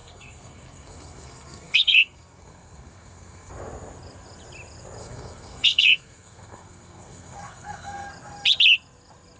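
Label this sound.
bulbul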